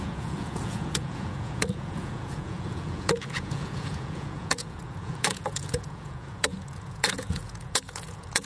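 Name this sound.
axe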